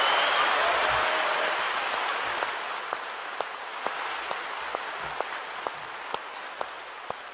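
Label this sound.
applause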